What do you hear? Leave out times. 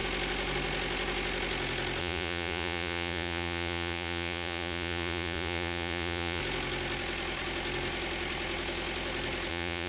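Tuned Ford Pinto 2.2-litre SOHC inline-four engine with twin Dellorto DHLA carburettors idling steadily.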